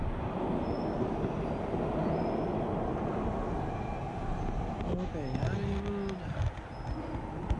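Loud, steady rumble in an underground subway station, easing off about five seconds in.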